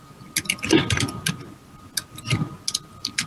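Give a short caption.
Keystrokes on a computer keyboard as an email address is typed.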